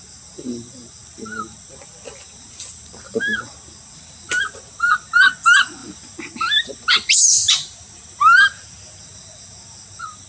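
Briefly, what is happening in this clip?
Baby macaque calling in short, high squeaky chirps that come in quick clusters.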